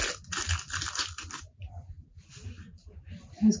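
A small clear plastic bag of furniture-assembly hardware crinkling as it is handled and torn open. There is a run of crackly rustles in the first second and a half, then fainter handling.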